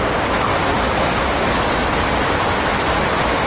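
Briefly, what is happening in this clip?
Two tabby cats in a territorial standoff.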